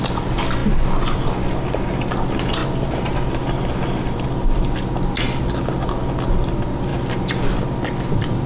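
Close-miked chewing of a mouthful of seafood: wet mouth sounds with scattered sharp clicks.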